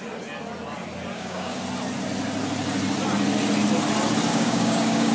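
A motor vehicle passing on the street, its engine note and road noise growing louder to a peak about three and a half to four and a half seconds in, then starting to fade, over diners' chatter.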